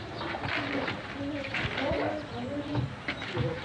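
Pigeons cooing in short low calls, with a few sharp knocks and clatters scattered through.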